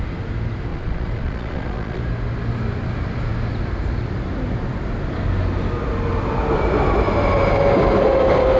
Qiyan Station, Taipei City - Train stops
Train stops, Sony PCM D50 + Soundman OKM II
9 July, 17:47